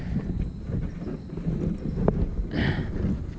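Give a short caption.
A Pelican Argo 80 plastic kayak being hauled out of mud and up a grassy bank: the hull scraping and dragging, with irregular knocks and bumps throughout.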